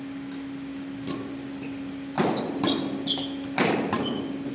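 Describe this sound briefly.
Rackets hitting a shuttlecock in a badminton rally.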